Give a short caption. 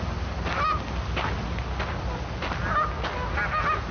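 A flock of geese honking, many short calls overlapping irregularly, over a steady low rumble.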